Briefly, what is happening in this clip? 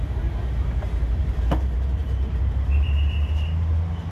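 Steady low rumble of the Santorini Palace high-speed ferry's engines.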